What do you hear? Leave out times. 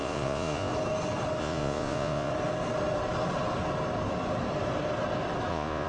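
Jet airliner turbofan engines running at taxi power: a steady rumble with an even whine over it.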